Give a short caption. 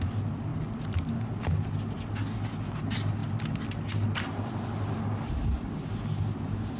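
Hands opening a notebook on a desk and smoothing its pages: paper rustling.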